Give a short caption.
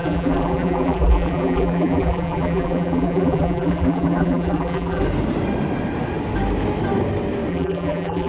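KRL commuter electric train of 205-series cars passing close by, a loud, steady rumble of wheels running on the rails with some clickety-clack.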